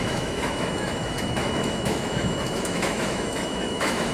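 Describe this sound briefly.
New York City subway C train running through a tunnel.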